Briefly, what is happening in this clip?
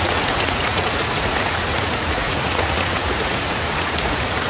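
Steady rain falling on a surface: a dense, even hiss of rainfall with many separate drops pattering sharply through it.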